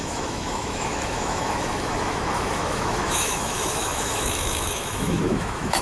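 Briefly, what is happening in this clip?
Steady low rumble of road and wind noise from riding a bicycle through city traffic.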